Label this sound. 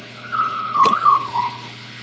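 whistling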